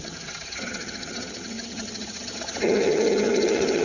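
A spirit box sweeping through radio stations: rapid choppy clicking and static with steady tones in it, louder from about three seconds in.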